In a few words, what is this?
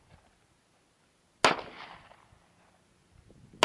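pistol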